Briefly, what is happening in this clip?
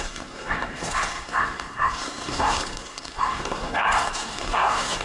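A Wachtelhund barking in about eight short, high yelping barks.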